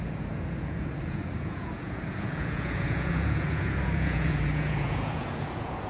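Škoda ForCity Smart Artic electric tram running slowly on its track, a steady low hum that swells about two and a half seconds in and eases off near the end.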